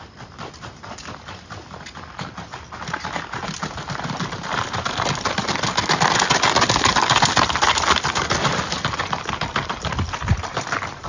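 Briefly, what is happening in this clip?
Shod hooves of a gaited horse under saddle beating out a quick, steady rhythm.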